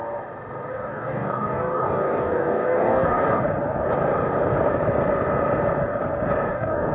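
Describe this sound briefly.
BMW F 900 R's parallel-twin engine accelerating.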